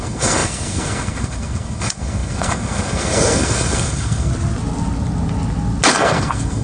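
A single 9mm pistol shot from a P-08 Luger-pattern pistol about six seconds in: a sharp crack with a short echoing tail. Two smaller sharp clicks come before it, near the start and about two seconds in.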